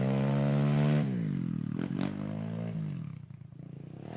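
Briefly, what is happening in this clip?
Small dirt bike engine being ridden.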